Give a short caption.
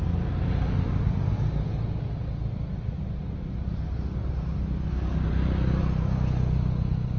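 Low rumble of motor vehicles passing, swelling and fading several times.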